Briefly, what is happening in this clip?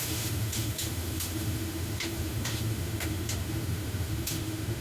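Choy sum and garlic stir-frying in hot oil in a wok: a steady sizzle with a metal spatula scraping and clicking against the pan.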